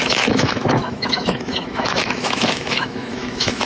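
Wire stirring arm of an electric popcorn pot turning over the pan, scraping and knocking a block of green candy coating and loose beads around. There are a few sharper scrapes and clicks in the first second, then fainter ones.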